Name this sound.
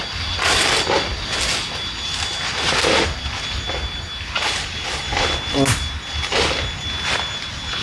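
hoe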